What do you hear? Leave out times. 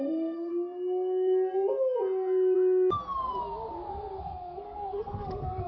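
Dogs howling in long held notes that slide up and down like a siren, in a run of short clips. In places a real emergency-vehicle siren sounds along with the howling.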